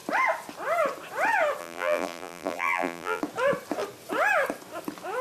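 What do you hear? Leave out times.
Newborn puppy crying.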